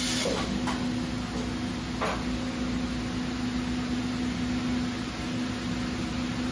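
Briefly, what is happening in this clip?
Sharp SV-4328SX CNC vertical machining center running with its table traversing: a steady hum, scattered light clicks, and several short bursts of hiss.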